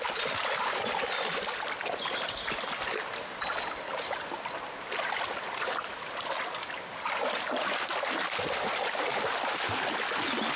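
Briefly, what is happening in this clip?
Poodles wading and splashing through a shallow, rocky river, over the steady rush of the flowing water.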